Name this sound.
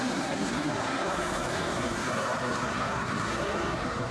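train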